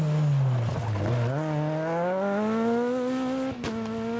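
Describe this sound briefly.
Rally car engine.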